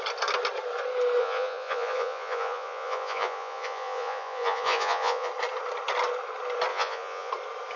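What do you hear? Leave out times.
JCB 3DX backhoe loader's diesel engine running steadily under load while it digs, with irregular knocks and clanks from the backhoe bucket and arm working the earth.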